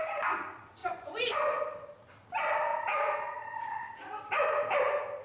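Poodle barking and yipping excitedly in about four high-pitched bouts with short gaps between them.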